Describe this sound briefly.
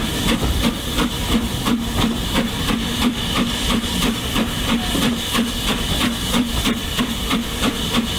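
A steam locomotive working a train, heard from an open carriage window behind it: a steady rhythm of exhaust chuffs over a constant hiss of steam.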